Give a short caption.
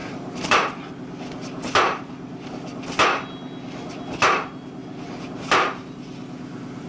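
A 14-pound sledgehammer pounding a hot steel workpiece seated in an anvil block.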